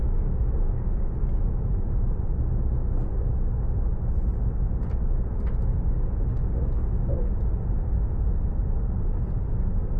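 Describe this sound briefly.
Train running at steady speed: a constant low rumble with a few faint clicks and knocks.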